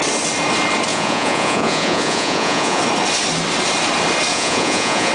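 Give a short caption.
Loud, steady machinery noise of an industrial hall: a dense, even hiss and rumble with faint steady tones, and no distinct strokes or events.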